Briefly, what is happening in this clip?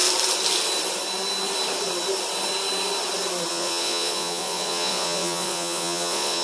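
Upright bagless vacuum cleaner running over shag carpet, its motor humming steadily.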